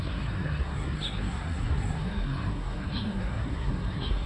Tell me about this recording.
early morning, traffic sound, birds call, Old community after the demolition of the open space, Binaural recordings, Sony PCM D100+ Soundman OKM II